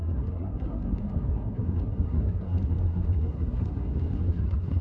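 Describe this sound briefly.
1965 Ford Mustang convertible on the move with the top down, heard from the cabin.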